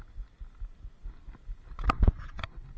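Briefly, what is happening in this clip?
Handling noise on the camera.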